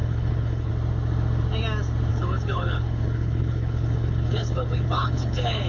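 A vehicle's engine running steadily, heard from inside the cab as a loud, even low hum, with short bits of voice about one and a half seconds in and near the end.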